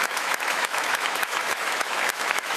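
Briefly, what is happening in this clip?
Audience and performers applauding in a hall: sustained, dense clapping that holds steady throughout.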